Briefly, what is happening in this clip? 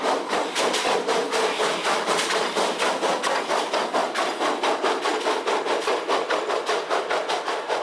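PKP class Pt47 steam locomotive starting away with a passenger train: its exhaust chuffs begin slow and quicken into a rapid beat as it gathers speed.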